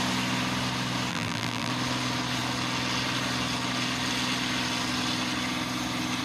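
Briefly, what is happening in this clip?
New Holland 8070 combine harvester working in a rice field: its diesel engine runs at a steady pitch under load, over the broad rush of the cutting and threshing machinery.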